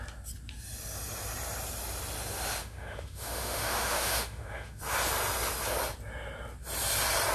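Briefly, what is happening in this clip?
A person blowing by mouth across wet, freshly poured epoxy resin to push the colours around.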